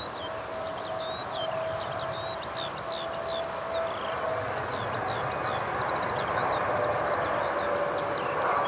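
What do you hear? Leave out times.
Boeing 777 freighter on final approach with gear down, its GE90 jet engines growing steadily louder as it nears. A steady droning tone wavers slightly in pitch over a rising rush of jet noise.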